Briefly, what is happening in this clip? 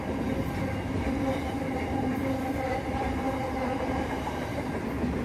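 Intermodal freight train's container wagons rolling past close by: a steady rumble of steel wheels on the rails, with thin high ringing tones over it and scattered clicks.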